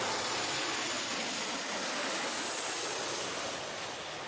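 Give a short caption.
Boeing 737 jet airliner passing low overhead on final approach: a loud, steady rush of jet engine noise with a faint high whine that falls in pitch.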